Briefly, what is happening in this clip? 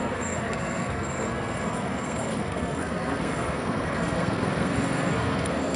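Steady noise of road traffic, with no single vehicle standing out.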